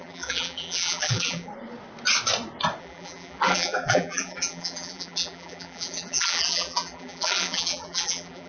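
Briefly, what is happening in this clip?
Hands opening a Prizm Mosaic trading-card box. First a few sharp clicks and taps of the cardboard box.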